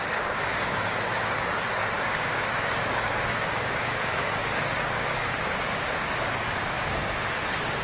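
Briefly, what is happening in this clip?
Fast-flowing floodwater rushing across a road: a steady, unbroken rush of water.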